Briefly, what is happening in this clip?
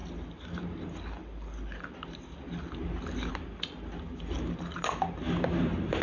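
Pieces of baked clay pot bitten and chewed close to the microphone.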